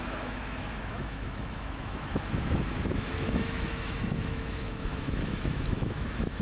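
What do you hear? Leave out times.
Distant Lamborghini Gallardo V10 engine on track, its note climbing in pitch as it accelerates, heard through heavy wind rumble on the microphone.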